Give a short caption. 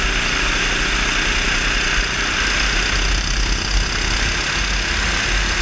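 RT8 kart's 390cc single-cylinder four-stroke engine running at speed under throttle, heard from the driver's seat with wind buffeting the onboard microphone.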